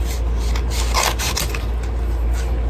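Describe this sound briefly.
Scissors snipping through a cardboard tag.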